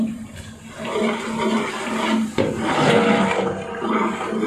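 A wet tomato, onion and yogurt masala bubbling and sizzling in a large aluminium pot as it fries, churned with a perforated metal skimmer that sloshes and scrapes through it in irregular strokes.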